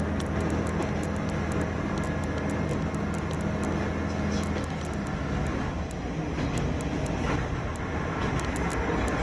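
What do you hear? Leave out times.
Diesel railcar KiHa 532 running along the track, heard from its cab.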